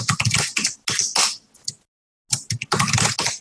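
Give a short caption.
Typing on a computer keyboard in two quick runs of keystrokes.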